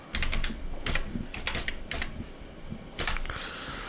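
Typing on a computer keyboard: a few short runs of keystrokes spread over about three seconds.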